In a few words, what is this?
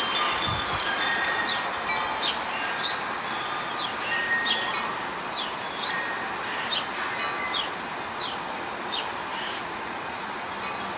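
wind chime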